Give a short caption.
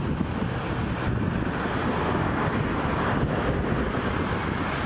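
Boeing 747-400's four turbofan engines spooling up for the takeoff roll: a steady rush of jet noise that grows gradually louder.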